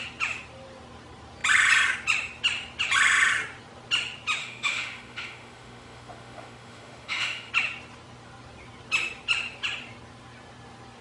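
Male red-bellied woodpecker giving harsh, rolling churr calls in short clusters, with two longer, louder calls about one and a half and two and a half seconds in: courtship calling at the nest box to draw a female inside.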